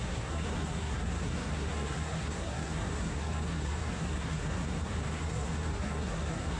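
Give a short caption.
Steady cabin noise of a jet airliner in flight: a constant low hum of engines and airflow, with a faint thin high tone above it.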